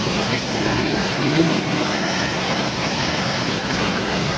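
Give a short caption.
Model passenger train running along a layout track: the steady rolling noise of its wheels on the rails and its motor's hum.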